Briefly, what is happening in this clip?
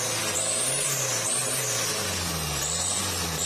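Mitsubishi Canter truck's diesel engine being revved over and over while it is tuned.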